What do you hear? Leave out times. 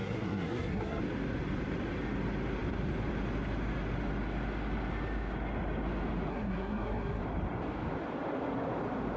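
EP2D electric multiple unit pulling away from the platform: a steady rumble of wheels on rail.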